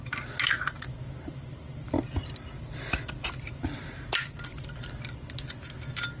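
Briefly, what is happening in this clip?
A string of sharp metal clicks and clinks, spaced irregularly, from a butane lighter insert and a brass Zippo case being handled: the insert pushed into the case, the lid snapping, and the insert's igniter clicking until it lights.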